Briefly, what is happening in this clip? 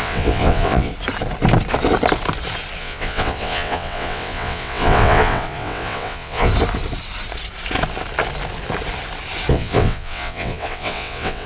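Hands crushing and crumbling blocks of purple gym chalk into powder: a run of irregular dry crunches and soft powdery crumbling, with a few louder snaps.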